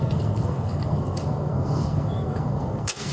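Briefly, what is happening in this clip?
Compound bow shot.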